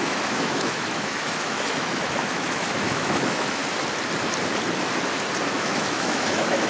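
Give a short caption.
Steady rushing of wind and small waves on the water, an even noise with no engine tone or horn standing out.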